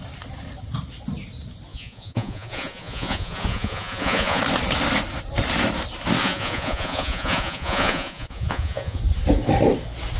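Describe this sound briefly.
Straw rustling and eggs clinking as they are gathered from a woven, straw-lined nest basket, with short, repeated chirps of birds.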